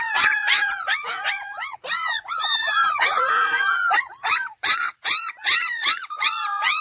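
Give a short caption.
Several puppies whining and yelping in high, overlapping cries, almost without pause, while they try to climb a wall to get out.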